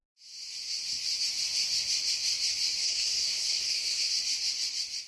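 Cicadas buzzing in a steady, high chorus with a fine fast pulse. It starts abruptly about half a second in and cuts off just before the end.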